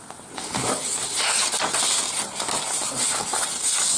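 Paper rustling and sliding as the pages of a handmade junk journal are turned and paper tags and cards are handled: soft, irregular rustles and scrapes.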